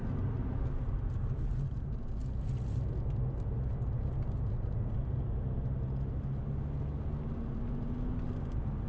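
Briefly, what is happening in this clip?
A VW Golf Mk5's 2.0 TDI PD four-cylinder diesel engine pulling hard on track. Road and tyre noise run underneath it, and the engine note rises and falls with the revs.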